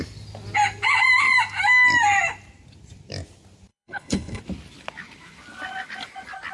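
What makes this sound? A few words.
rooster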